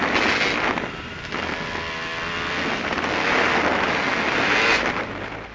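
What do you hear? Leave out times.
Off-road motorcycle engine running on a trail ride, its pitch rising and falling repeatedly as the throttle opens and closes.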